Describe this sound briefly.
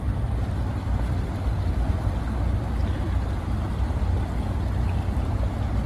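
Shallow stream running over rocks and around stepping stones: a steady, unbroken rush of water with a low rumble underneath.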